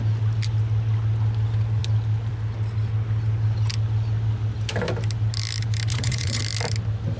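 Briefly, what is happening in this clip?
A small engine running steadily, a low even hum throughout.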